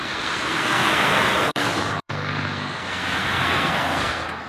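A vehicle driving past on the road, its tyre and engine noise swelling up and then fading away. The audio cuts out briefly twice in the middle, typical of live-stream dropouts.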